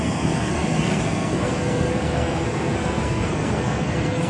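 Steady low rumble of idling bus engines and machinery, with a faint steady tone through the middle.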